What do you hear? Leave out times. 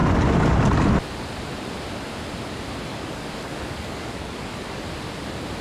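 Rushing water, a steady, even rush with no rhythm.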